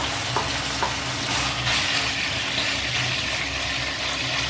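Shredded marinated chicken sizzling steadily in hot oil in a nonstick wok, seared on medium-high heat. A spatula pushes the pieces flat, giving a few light clicks in the first second.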